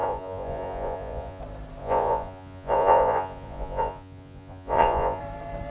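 A glass jar scraping across a hard tabletop in several short jerks, each a burst of grating with a ringing glassy tone.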